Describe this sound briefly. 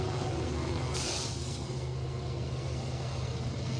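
BNSF diesel-electric locomotives passing at close range: a loud, steady deep engine drone mixed with wheel and rail noise.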